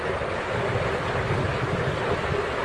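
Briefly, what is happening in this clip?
Steady rushing of a flowing river, with wind buffeting the microphone.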